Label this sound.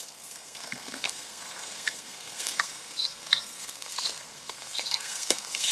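undergrowth rustling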